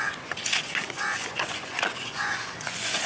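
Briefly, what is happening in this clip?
Cardboard phone box being handled and opened: sharp clicks and taps of the card.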